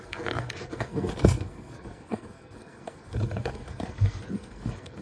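Cardboard box being handled and worked at by hand, irregular rustling, scraping and small knocks as the box resists opening, with the loudest knock about one and a half seconds in.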